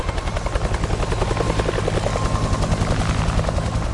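Helicopter rotor chopping in fast, even pulses over a steady low engine hum.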